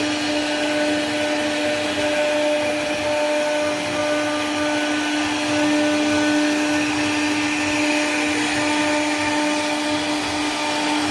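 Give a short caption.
CNC router spindle running steadily while its bit carves relief patterns into a solid wood door panel: a steady motor whine over the constant hiss of the cutter through the wood.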